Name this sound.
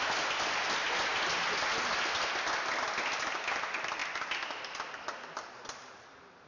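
crowd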